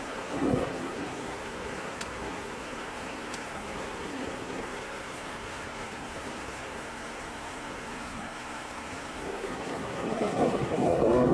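Steady rain with a long roll of thunder that swells about two-thirds of the way through, peaks and begins to ease near the end.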